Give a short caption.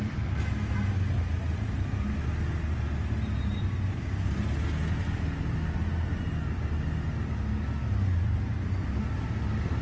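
Engine of the vehicle carrying the camera running steadily as it drives through motorbike traffic, a low drone that swells a little at times, with the hiss of the street around it.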